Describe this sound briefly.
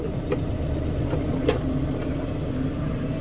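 A Perodua Axia's small three-cylinder engine idling steadily, heard inside the cabin, with a few light plastic clicks as a plug is pushed into the cigarette-lighter socket.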